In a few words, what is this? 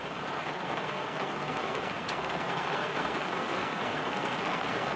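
rain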